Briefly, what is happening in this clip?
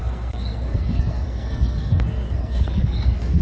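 Outdoor ambience: a steady low rumble with a few short, high bird chirps scattered through it.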